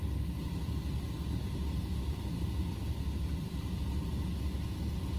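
Volkswagen up!'s three-cylinder engine idling steadily, heard from inside the cabin as a low rumble, with the air-conditioning fan hissing.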